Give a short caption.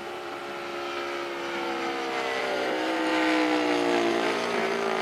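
Saito FG-20 single-cylinder four-stroke gas engine of an RC Cessna 182 model plane droning in flight.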